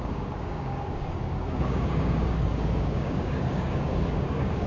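Inside an airport shuttle bus: a steady low rumble of engine and road noise, getting heavier about two seconds in.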